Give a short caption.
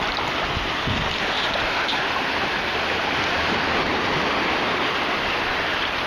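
Steady wash of shallow surf and sloshing sea water around a wader.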